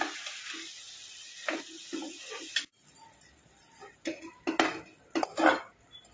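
Steel spatula scraping and knocking against an aluminium pressure cooker while ground onion paste fries in oil, with a faint sizzle. The hiss cuts off suddenly about two and a half seconds in, leaving scattered scrapes and clinks of the spoon on the pot.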